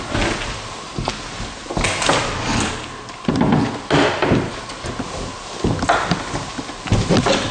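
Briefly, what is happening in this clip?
Old wooden plank door being opened by its iron thumb latch.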